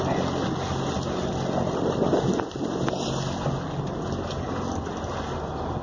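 Wind buffeting the phone's microphone over the steady low hum of the boat's running engine. The sound drops off sharply near the end.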